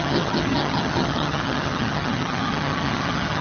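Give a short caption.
Freightliner Coronado 122 truck's diesel engine idling steadily with the hood open.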